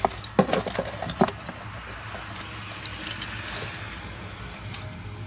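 Small metal jewelry chains and pendants jangling and clinking as a tangled necklace is worked loose from a pile of jewelry, with irregular sharp clinks and a soft rustle in the middle.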